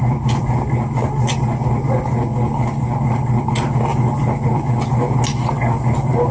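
A steady low machine hum, with a few faint short clicks.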